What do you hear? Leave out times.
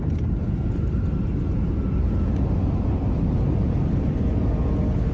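Jet airliner heard from inside the cabin on its landing roll down the runway: a loud, steady roar of engines and runway rumble.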